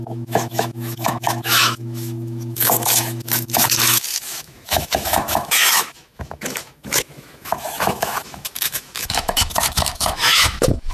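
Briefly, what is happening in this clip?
Kitchen knife cutting produce on a wooden cutting board: a string of sharp knife strikes and slicing sounds, irregular and in clusters.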